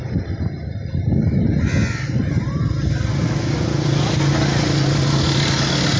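A bird caws once about two seconds in, over low rumbling outdoor noise. Then the engine and road noise of a motor vehicle builds through the second half, with a steady low hum.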